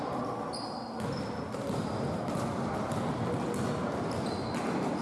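Basketball game in play: the ball bouncing on a hall floor as repeated sharp knocks, with short high squeaks over a steady din of court noise.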